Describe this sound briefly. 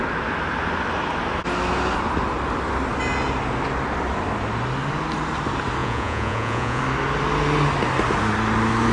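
Cars accelerating hard along a dual carriageway over steady traffic and tyre noise, their engines climbing in pitch and stepping through the gears.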